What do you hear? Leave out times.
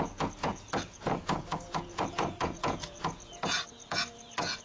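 Steel cleaver chopping shallots and garlic on a thick wooden chopping block.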